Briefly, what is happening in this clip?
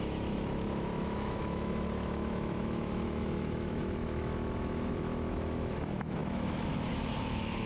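Kart engine running hard on track, its pitch dipping and climbing again several times as it slows for corners and accelerates back out.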